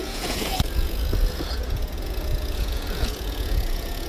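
Mountain bike riding over a dirt trail: tyre noise and rattling of the bike, with a steady low wind rumble on the microphone. A burst of hiss comes in the first second.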